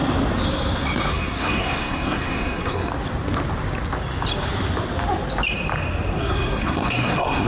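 Table tennis rally: the plastic ball clicks off the rackets and the table at irregular intervals, with short squeaks from the players' shoes on the court floor. A quick run of louder clicks comes near the end as the point finishes.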